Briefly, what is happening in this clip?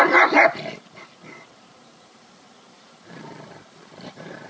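A large dog giving short barks and growls, four separate outbursts with pauses between.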